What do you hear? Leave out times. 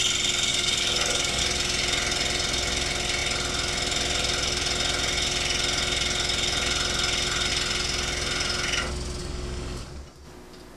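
Scroll saw running and cutting plexiglass, trimming the ends off gear teeth.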